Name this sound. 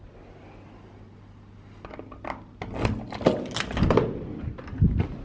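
knocks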